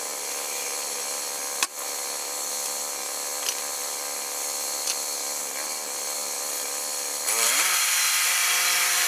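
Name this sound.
sawmill engine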